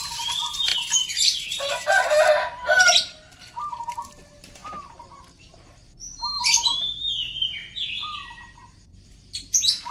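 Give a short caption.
Birds chirping in many short, repeated calls.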